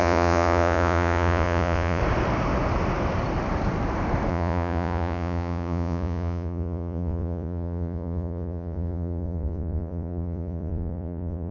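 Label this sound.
jet airliner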